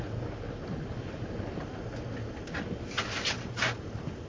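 Steady wind noise, with four short rustles about three seconds in.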